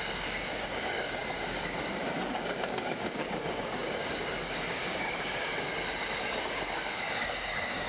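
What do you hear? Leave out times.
New Jersey Transit diesel commuter train passing close at speed.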